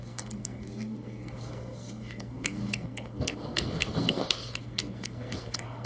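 Light, irregular clicks and taps of a plastic toy horse and a small plastic figurine being hopped and handled on a vinyl floor, with a brushing rustle about four seconds in. A steady low hum runs underneath.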